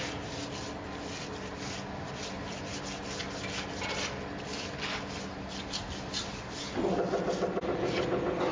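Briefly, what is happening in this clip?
Workshop machinery: rapid scraping or sanding strokes over a steady hum.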